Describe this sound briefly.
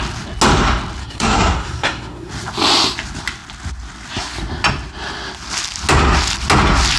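Sledgehammer striking a hammer wrench on an OTC hub puller's forcing screw, metal on metal: about two dozen hard blows in a steady rhythm with a couple of short pauses. They are meant to drive a seized CV axle out of a rear wheel hub that will not come free.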